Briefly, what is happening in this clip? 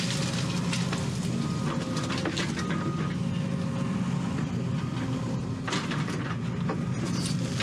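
Excavator's diesel engine running under load, heard from inside the cab, with a steady whine, while the bucket and thumb grab and crush logs and brush, giving repeated cracks and snaps of breaking wood.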